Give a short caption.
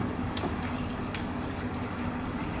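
Pool water lapping and splashing gently as swimmers move through it, with scattered sharp drips and small splashes, over a faint steady hum.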